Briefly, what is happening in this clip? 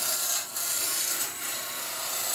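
Roughing gouge cutting a spinning wooden blank on a woodturning lathe running at about 1800–2000 rpm: loud rasping cuts in three long stretches. In the gaps between cuts the lathe runs on with a steady whine.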